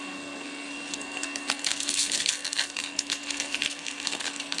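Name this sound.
card pack wrapper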